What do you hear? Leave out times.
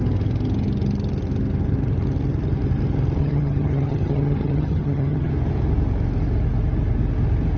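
Tugboat's diesel engine running steadily while it tows a barge on a taut towline.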